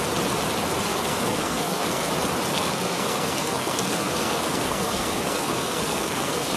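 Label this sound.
rain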